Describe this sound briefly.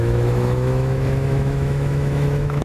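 Honda Hornet's inline-four engine heard from the rider's seat, its pitch falling and rising with throttle and gear changes.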